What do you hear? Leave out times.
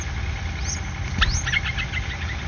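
Bulbul nestlings begging.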